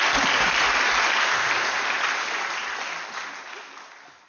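Audience applauding, fading out to silence near the end.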